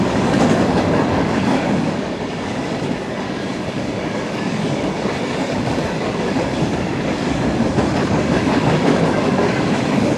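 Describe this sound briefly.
Cars of a CSX mixed freight train (gondolas, covered hoppers and tank cars) rolling past close by, with a steady rumble of steel wheels and clickety-clack over the rail joints.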